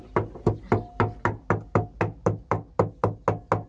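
Wooden pestle pounding coarse salt and red chilies in a white ceramic bowl, grinding them into chili salt for a dipping sauce. Steady, even knocks, about four a second.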